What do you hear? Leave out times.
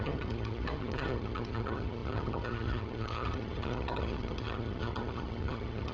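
Small metal faucet adapter handled in the fingers: about ten scattered light clicks and taps, over a steady low hum.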